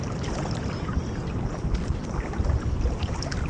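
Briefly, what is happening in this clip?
Water sloshing and splashing around a person wading through a shallow creek, over a low wind rumble on the camera microphone.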